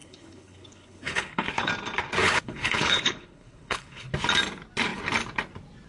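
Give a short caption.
Brewed coffee dripping faintly through a ceramic pour-over dripper into a glass carafe.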